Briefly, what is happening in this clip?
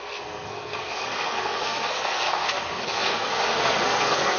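VW Transporter 4x4 van driving through a flooded track, its tyres splashing and churning through the water over the engine's steady note.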